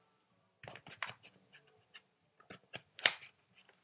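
Small plastic clicks and taps as sickle-shaped screw covers are pressed onto the bezel of an HP Chromebook 11 G4, a handful of short clicks with the loudest, sharpest one about three seconds in.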